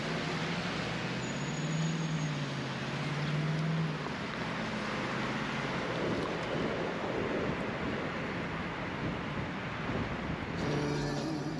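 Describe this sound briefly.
Wind and road noise from a moving road vehicle.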